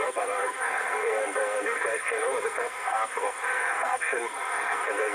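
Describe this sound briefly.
Speech heard through a narrow, radio-like voice channel, with a thin steady high-pitched tone underneath.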